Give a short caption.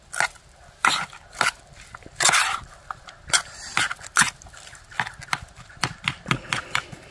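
A utensil knocking and scraping in a vessel as a mashed potato mixture is stirred and pressed.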